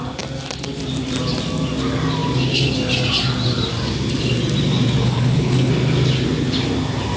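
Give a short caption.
Vinyl insulating tape being pulled off the roll and wound around an audio cable by hand.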